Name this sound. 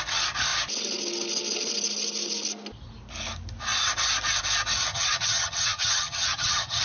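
whetstone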